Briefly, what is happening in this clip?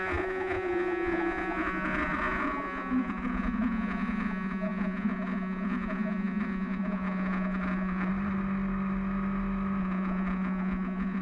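A 2008 Yamaha R6's 600 cc inline-four engine heard on board.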